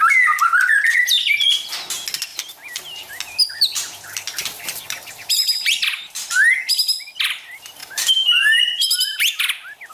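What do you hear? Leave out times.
White-rumped shama singing: a fast, varied stream of rising and falling whistled phrases mixed with short chattering and scratchy notes, with only brief gaps.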